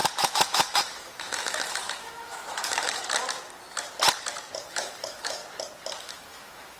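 Airsoft electric gun (AEG) firing a rapid burst of about nine shots in a second, followed by scattered softer clicks and rustle, and a single sharp shot about four seconds in.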